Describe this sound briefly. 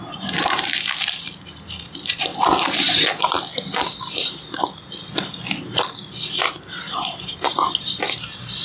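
Close-up biting and chewing of toasted brown bread.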